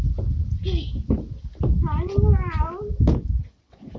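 A child's wordless voice sound, drawn-out and wavering, about two seconds in and lasting about a second. Under it runs a low rumble with a few knocks, which stops just before the end.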